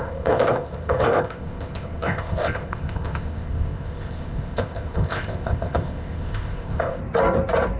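Metal parts of a cut-off saw clicking and clanking as the cutter arm, with its drive belt and blade guard, is worked onto the powerhead's mounting studs. A few sharp knocks ring briefly, and the loudest come near the end, over a steady low hum.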